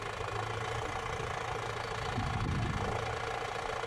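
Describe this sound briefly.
Diesel tractor engine running steadily at idle.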